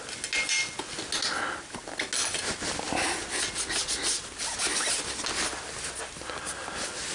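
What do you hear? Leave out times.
Cloth rag rubbing over a bicycle frame's tubes and cables.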